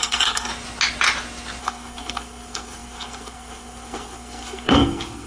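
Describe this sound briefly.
Steel parts of a three-jaw lathe chuck clinking and rattling as the chuck body is handled and turned over.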